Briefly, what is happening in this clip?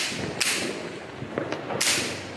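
Diwali firecrackers going off around the neighbourhood.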